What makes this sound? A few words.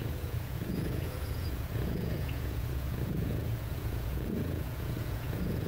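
cat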